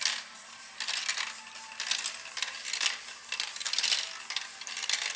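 Glass marbles rolling and clattering down a plastic marble run, a dense rattle of small clicks through the tubes and funnel that comes in several spells, one after another.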